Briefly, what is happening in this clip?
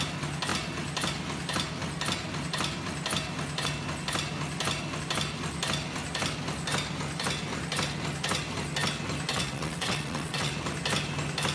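Favorit 140 horizontal powder filling and packaging machine running.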